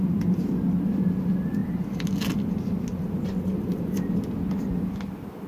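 Masking tape being pulled off the roll and pressed along a headlight's edge: scattered sticky clicks and crackles, one sharper crackle about two seconds in. A steady low hum runs underneath and fades out near the end.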